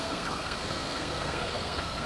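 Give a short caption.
Water from a robotic aircraft washer spraying against an F-16's underside and splashing on the wet hangar floor.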